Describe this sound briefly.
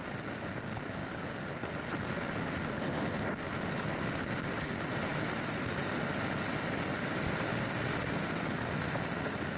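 Shortwave radio static hissing and crackling while the dial is tuned across the band.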